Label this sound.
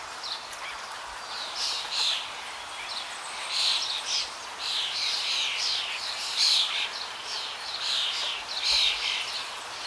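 birds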